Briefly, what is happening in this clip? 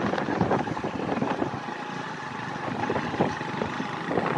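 Small motorcycle engine running steadily while riding along a dirt track, with road and wind noise.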